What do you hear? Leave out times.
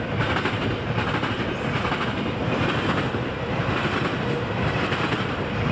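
Double-stack intermodal freight train's well cars rolling past.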